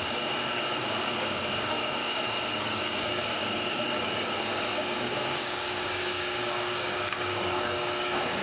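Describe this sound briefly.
Steady machinery noise of a net-weight pail-filling line: a constant whirring hiss with a few faint steady hums over it.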